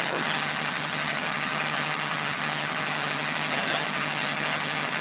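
A small engine running steadily, with a fast, even low throb under a constant hiss.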